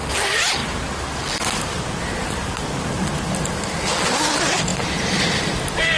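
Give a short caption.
Metal hoodie zips being zipped and unzipped in short rasping runs.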